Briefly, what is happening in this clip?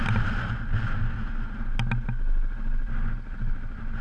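KTM off-road motorcycle engine running steadily while the bike rides a gravel track, with tyre and road noise.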